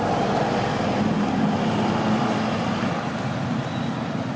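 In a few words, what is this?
vehicle engine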